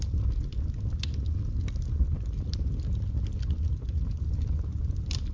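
Logs burning in a fireplace, crackling with scattered sharp pops over a low steady rumble of the flames. The loudest pop comes shortly before the end.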